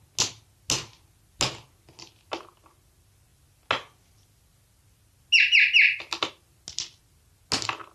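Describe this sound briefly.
A caged bird's beak pecking at and cracking an almond shell.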